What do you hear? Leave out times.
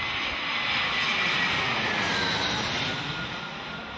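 Airplane passing overhead.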